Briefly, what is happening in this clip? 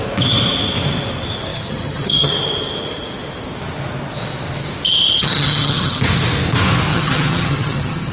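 Basketball game play: the ball bouncing on the court, with a scatter of short, high-pitched sneaker squeaks on the floor.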